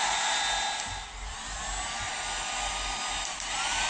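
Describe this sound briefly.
Hand-held hair dryer switched on and blowing steadily.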